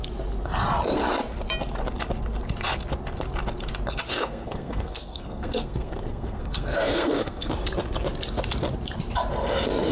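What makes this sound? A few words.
eating noodles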